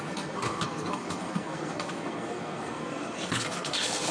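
Football knocks on a tiled balcony: a few sharp thuds of the ball being kicked and bouncing, the loudest about three and a half seconds in and a quick run of smaller ones near the end.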